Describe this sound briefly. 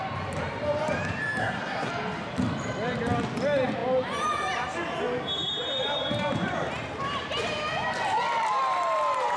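A basketball being dribbled on a hardwood gym floor, with short knocks throughout, under a steady mix of spectators' and players' voices calling out.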